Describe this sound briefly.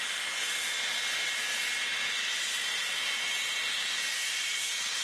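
English Electric Lightning F6 jets' Rolls-Royce Avon turbojets running on the ground.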